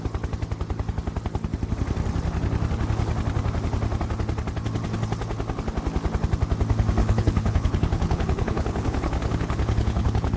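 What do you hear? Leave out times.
Helicopter rotor chopping steadily in a rapid, even beat over a low engine hum, swelling a little now and then.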